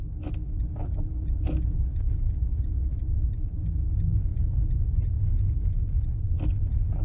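Steady low rumble of a cargo van driving on a snow-covered road, heard from inside the cab, with a few scattered clicks and knocks.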